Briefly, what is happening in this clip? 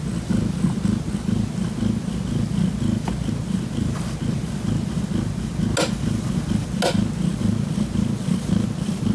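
A heavily pregnant tabby cat, close to giving birth, purring steadily and hard as a low continuous rumble.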